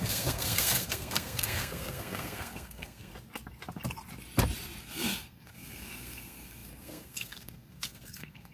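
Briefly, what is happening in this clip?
A person biting and chewing a soft spinach-filled bread roll close to the microphone, with wet mouth smacks and clicks.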